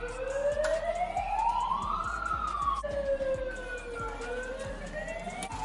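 Siren of a handheld Pyle megaphone wailing, its pitch sliding slowly up and down in sweeps of two to three seconds each.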